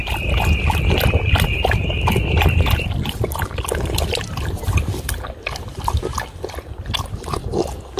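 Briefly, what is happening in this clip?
English bulldog lapping water at the water's edge: a run of quick, irregular wet laps and small splashes.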